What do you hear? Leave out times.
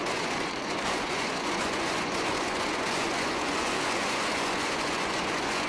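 Plastic wheels of a PlasmaCar ride-on toy rolling over rough asphalt.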